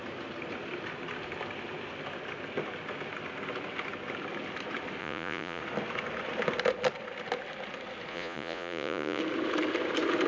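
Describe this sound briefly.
Model railway coal train of hopper wagons rolling past: a steady rattle of small wheels clicking over the rail joints.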